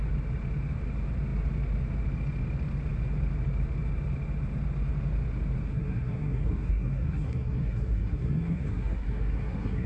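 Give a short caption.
Steady low engine rumble of a container ship heard from its deck while under way.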